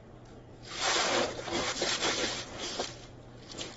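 Soft rustling of a torn-open foil hockey card pack and the cards being slid out by hand, for about two seconds, with a few faint ticks near the end.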